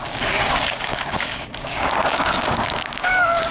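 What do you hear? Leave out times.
Close-up eating sounds: biting into and chewing a crispy fried chicken cutlet, with crunching crackles and the rustle of its paper wrapper.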